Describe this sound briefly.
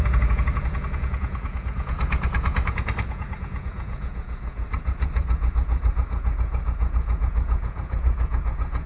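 Fishing boat's engine running steadily at cruising speed under the rush of the bow wave.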